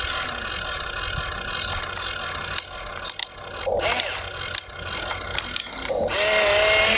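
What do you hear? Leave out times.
Small electric motors of a radio-controlled toy excavator whining as the boom, arm and bucket move, gliding up in pitch as they start.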